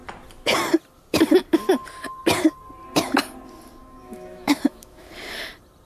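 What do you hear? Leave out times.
Girls coughing in repeated short fits, about eight coughs, brought on by the dust of a long-closed room.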